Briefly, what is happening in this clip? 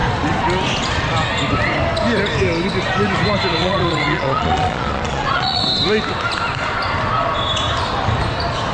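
Basketballs bouncing on a hardwood court amid steady crowd and player chatter echoing in a large hall.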